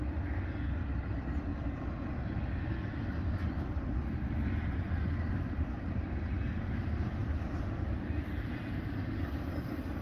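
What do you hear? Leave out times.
Double-stack intermodal well cars rolling past at speed: a steady, loud rumble of steel wheels on the rails that keeps going without a break.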